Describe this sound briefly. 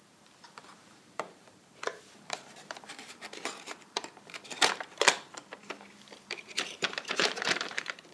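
Rustling and rubbing of a paperboard box and its tissue paper being handled and opened, with scattered sharp little taps and clicks.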